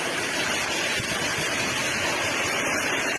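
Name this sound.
hail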